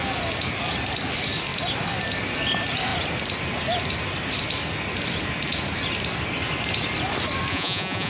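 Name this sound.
animal chirp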